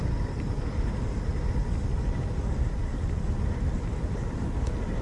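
Steady, deep noise of riding a bicycle on a paved trail: wind on the camera's microphone mixed with tyre noise on the asphalt, starting to fade out near the end.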